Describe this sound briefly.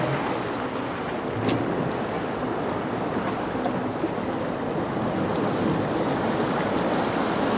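Recorded ocean surf: a steady wash of waves, the ocean sound that plays through speakers built into the sculpture.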